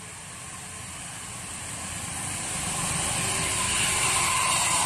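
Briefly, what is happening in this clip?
Bus passing close by on a steep hill road.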